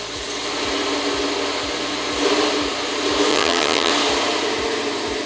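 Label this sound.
truck engine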